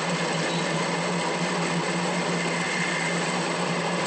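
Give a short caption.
Metal lathe running steadily while a form tool cuts an A-type V-groove into a spinning pulley: a constant machine hum with the dense noise of the cut over it.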